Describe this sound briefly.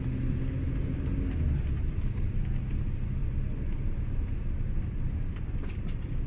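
Bus engine and road rumble heard inside the moving bus.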